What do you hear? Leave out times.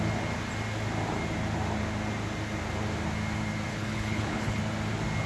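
Steady hum of an idling engine: a low drone with a thin, steady high whine above it.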